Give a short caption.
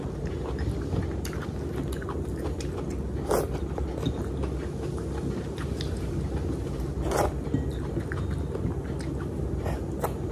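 Close-miked chewing of rice and goat curry eaten by hand, heard as many scattered short, sharp mouth clicks over a faint steady hum.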